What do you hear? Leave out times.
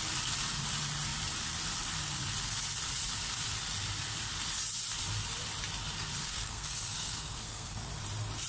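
Chicken legs sizzling as they fry in a non-stick pan in their own rendered fat, with no cooking oil. The sizzle is steady.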